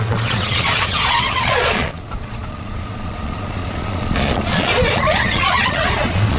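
Lifted Jeep Grand Cherokee WJ crawling through deep muddy ruts: its engine runs low under load while repeated squeals come from the truck as it works over the ruts. It goes quieter for a couple of seconds partway through, then the engine picks up again near the end.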